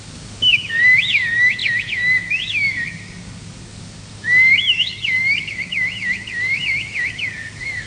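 A man whistling a coded signal of the old outlaws' whistle language: two phrases, each a held note broken by quick upward chirps. The second phrase is longer and ends with a falling glide.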